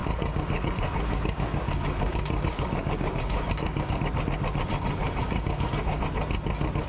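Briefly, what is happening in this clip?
Heavy diesel engine running steadily close by, at an even speed with no revving, and frequent sharp clicks over it.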